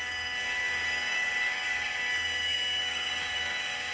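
The Pro-OX 5900-BT iron filter's control valve drive motor running with a steady high whine, turning the valve into its backwash cycle after a manual regeneration is started.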